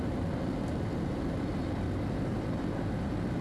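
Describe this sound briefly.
Steady cabin noise of an Airbus A320neo on approach with flaps extended: the engines and the rush of air over the airframe as heard inside the cabin.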